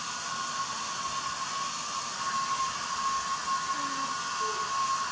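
Handheld hair dryer running steadily: a loud, even rush of blown air with a steady high whine from its motor.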